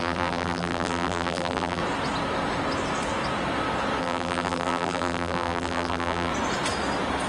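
Class 66 diesel locomotive's two-stroke V12 engine running steadily as it hauls a freight train of gypsum container wagons, an even rumble with no change in level.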